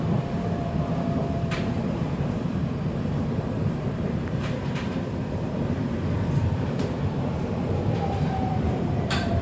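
Breda VLC tram heard from inside the passenger car while running: a steady low rumble with a few sharp clicks, and a faint whine that falls slowly in pitch near the end.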